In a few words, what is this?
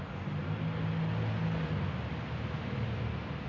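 car engine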